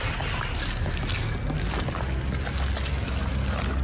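A cat crunching dry kibble: irregular crisp cracks and clicks as it chews, over a steady low rumble of wind on the microphone.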